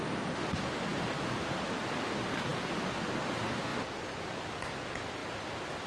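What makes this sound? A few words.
hand tool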